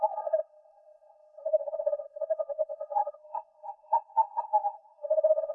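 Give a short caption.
Owls calling in rapid trilled hoots.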